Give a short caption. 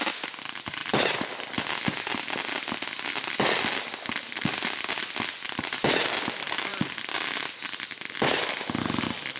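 Consumer aerial fireworks going off in quick succession: launches and bursts over dense crackling.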